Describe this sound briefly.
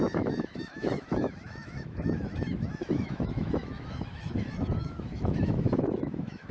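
A flock of seabirds calling over one another: many short, harsh calls in quick succession, some loud and close.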